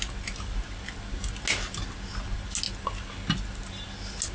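Side cutters working on a wire and small crimp terminal: several separate sharp snips and clicks, the loudest a little under two seconds in.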